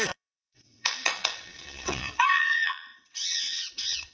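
The end of a drawn-out vocal 'waaooo' exclamation, then, after a brief silence, short high-pitched wordless vocal cries with a few clicks.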